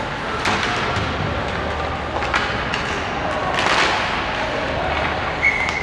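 Ice hockey play in an arena: sharp knocks of sticks and puck, three of them, the loudest about three and a half seconds in with ringing after it, over steady rink noise. A short steady high tone starts near the end.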